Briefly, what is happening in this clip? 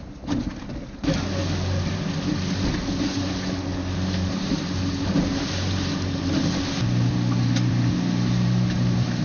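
Wind and water around a small boat.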